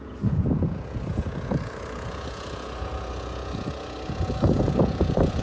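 Wind buffeting the microphone in irregular gusts, heaviest near the start and again in the last second and a half, over a steady rushing hiss that swells toward the end.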